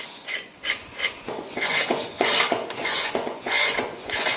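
A socket ratchet turning the drive nut of a blind bearing puller: a run of short, rasping ratchet strokes, repeated evenly and stronger from about one and a half seconds in, as the puller draws a swingarm bearing out.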